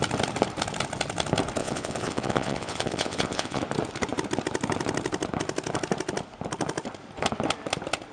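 Many paintball markers firing at once in rapid volleys of sharp pops, at the opening rush of a speedball point. The fire thins to more separate shots about six and a half seconds in.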